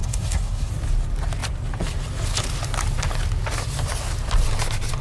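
Paper rustling and being handled at a table: a run of short crinkles and small knocks, with one louder knock about four and a half seconds in. A steady low room hum runs under it.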